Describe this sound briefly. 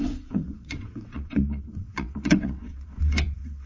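Metal clinks and knocks of a crescent wrench and a spanner working a carburetor mounting bolt loose on a VW engine, scattered through.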